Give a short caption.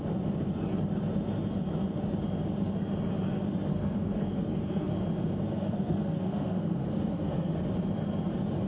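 Steady in-flight cabin noise of a Boeing 707: engine and airflow noise with a strong low hum and a faint high whine.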